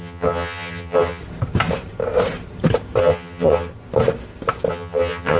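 Hands kneading and shaping a soft yeast bread dough on a floured wooden board: irregular soft pats and thumps, roughly two a second.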